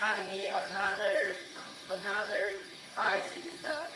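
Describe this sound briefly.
A person speaking, over a steady low electrical hum.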